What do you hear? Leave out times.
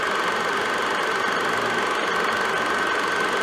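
Film projector running steadily, its mechanism making an even whirring noise with a steady high whine.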